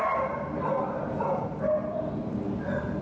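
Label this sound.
dog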